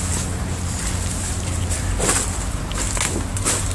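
Footsteps pushing through dry leaves and undergrowth, with a few sharp crackles of snapping twigs or debris in the second half, over a steady low rumble.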